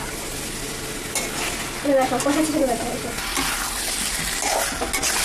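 Meat being sautéed in a steel karahi over a gas flame: steady sizzling as a metal spatula stirs it, with several sharp clicks of the spatula against the pan, most of them in the second half.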